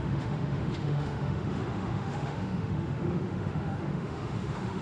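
Steady city street traffic noise: a continuous roar of passing vehicles.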